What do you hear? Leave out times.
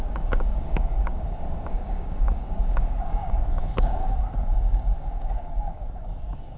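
Steady wind noise on the microphone and traffic noise while riding a motor scooter through city streets.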